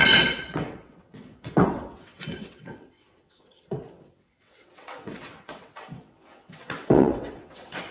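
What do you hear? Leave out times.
Sledgehammer blows on a welded spring-steel axe wedged in a wooden stump, in a strength test of the axe.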